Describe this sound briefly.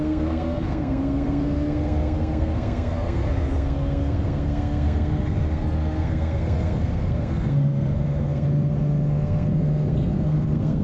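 Bajaj Pulsar NS200 single-cylinder engine accelerating hard through the gears.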